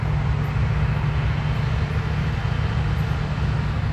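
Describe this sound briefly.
New Holland combine harvester running steadily while harvesting grain: a constant low drone of its engine and threshing machinery.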